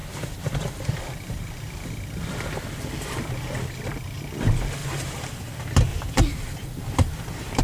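Car interior noise: a steady low rumble of engine and road, with a few sharp taps in the last couple of seconds.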